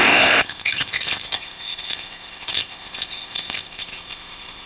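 Sharp metallic clicks and taps at irregular intervals, about seven in all, as a cast cylinder is handled and seated in a lathe's four-jaw chuck for truing its face, with a faint steady tone underneath. There is no motor running.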